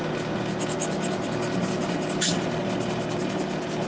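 A pencil scratching on drawing paper in quick, short strokes, with one sharper scrape about two and a half seconds in.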